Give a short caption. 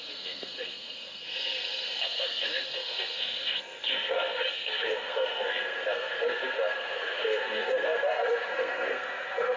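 Shortwave AM broadcast of a man speaking Spanish, received on a home-built shortwave receiver with a sharp IF filter and heard through its loudspeaker, with noise and faint steady tones under the voice.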